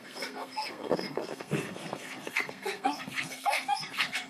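A small terrier whining and yipping in short, high calls while straining after a balloon out of its reach, the calls coming faster and louder in the second half.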